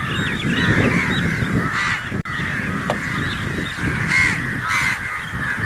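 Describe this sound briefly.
A large flock of crows cawing and chattering over one another without a break, many birds at once. Now and then there is a low rustling.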